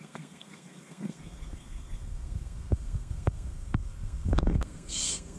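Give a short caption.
Wild birds calling, one with a quick repeated trill.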